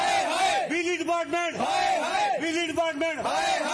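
Men shouting angrily in loud, raised voices, the shouts following one another without a break.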